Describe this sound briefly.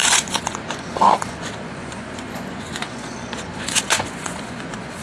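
Plastic packaging crinkling and crackling in short, irregular bursts as hands unwrap a plastic plant cup close to the microphone.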